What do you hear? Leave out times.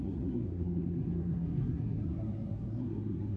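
Nissan 350Z's 3.5-litre V6 on its first start-up after the intake manifold was refitted.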